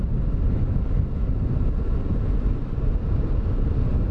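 Suzuki GSX600F's inline-four engine running under way on the road, largely covered by a loud, steady rush of wind on the microphone.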